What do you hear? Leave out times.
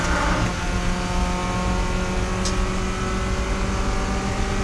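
A Spec Miata race car's four-cylinder engine running hard at high revs.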